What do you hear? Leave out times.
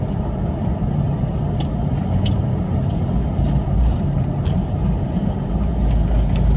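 Steady low rumble of a car's engine and tyres rolling on a snowy road, with scattered faint clicks.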